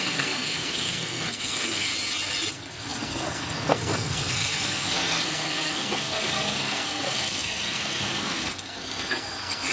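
Angle grinder with its disc on a steel bar, a loud steady grinding hiss. Twice, about a third of the way in and near the end, the disc eases off the metal and the motor's whine rises as it speeds up freely.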